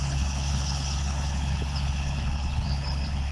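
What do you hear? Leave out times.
Farm tractor engine running steadily as it pulls a mounted fertilizer spreader across the field, heard from a distance and fading slightly as it moves away.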